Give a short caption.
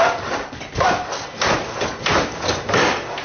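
Kitchen cabinets being ripped out by hand.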